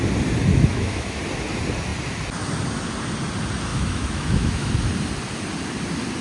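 Steady rushing roar of the Niagara River rapids, with wind buffeting the microphone in irregular low gusts.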